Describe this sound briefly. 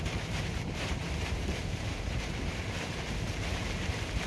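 Moving truck cab driving through a heavy rainstorm: rain and wind against the cab over a steady low road and engine rumble.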